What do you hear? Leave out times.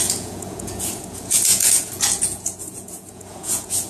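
Tortilla chips crunched and crumbled by hand into a bowl of soup.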